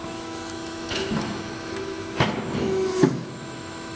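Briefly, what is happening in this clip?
A steady hum with irregular knocks, clunks and rattles.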